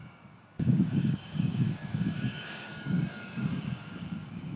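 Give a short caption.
Electric motor and propeller of a ParkZone F4U-1A Corsair RC plane flying overhead: a high whine whose pitch slides slowly up and down as the plane passes. A gusty low rumble of wind on the microphone comes and goes over it.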